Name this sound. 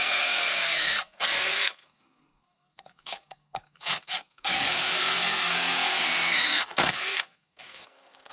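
cordless drill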